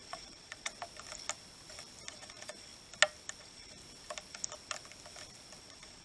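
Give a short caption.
House sparrows pecking at grain on a wooden stump: irregular sharp ticks and taps, sometimes several in quick succession, with short pauses between.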